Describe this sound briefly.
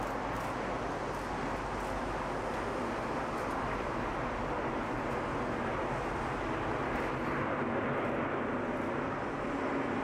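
Four GEnx engines of a Boeing 747-8F freighter as it touches down and rolls out on the runway.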